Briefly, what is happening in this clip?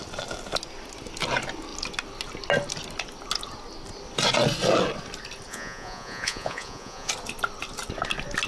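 A coconut-shell ladle stirring coconut-paste papaya curry in a clay pot, knocking now and then against the pot's side, with wet sloshing as water is poured in and mixed through.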